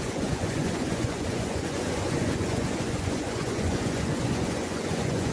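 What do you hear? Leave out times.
Waterfall pouring into a cave pool: a steady, loud rush of falling water.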